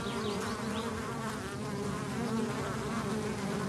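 Flying insects buzzing steadily, the pitch of the buzz wavering up and down as they move about.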